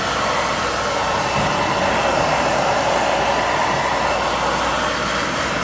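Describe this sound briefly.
Hand-held hair dryer running steadily, blowing on a wet dog's coat.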